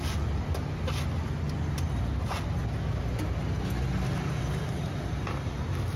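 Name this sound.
cleaver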